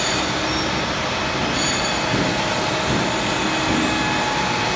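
Steady mechanical noise filling a factory hall: an even hiss and rumble with faint thin whining tones over it, and a couple of slight knocks about halfway through.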